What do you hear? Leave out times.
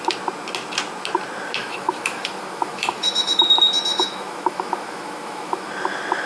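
Push-button keypad keys clicking under a finger as a code is entered on a PIC16F913 code-lock circuit.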